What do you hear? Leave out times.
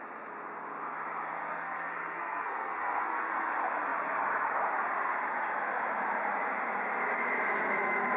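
Boeing 747-400 jet airliner on final approach, its four turbofan engines giving a steady jet rumble and whine that grows louder as it nears, with slow sweeping shifts in tone.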